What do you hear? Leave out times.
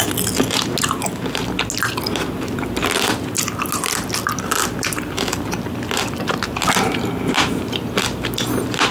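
Close-miked crunching and chewing of tanghulu, the thin hard sugar coating on candied cherry tomatoes cracking between the teeth.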